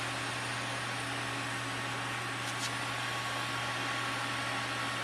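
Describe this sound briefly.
Old desktop PC server running: its cooling fans and spinning hard drives give a steady hum with a thin, constant high tone over a hiss.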